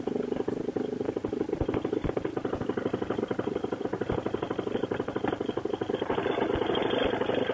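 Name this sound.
paramotor engine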